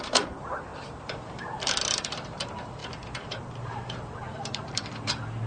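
Ratchet wrench with a 16 mm socket clicking in irregular runs as it loosens a steel bolt. A low steady hum comes in about two and a half seconds in.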